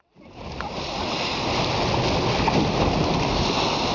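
Sea water rushing and splashing past a moving boat, mixed with wind buffeting the microphone. It is a steady rushing noise that fades in over about the first second.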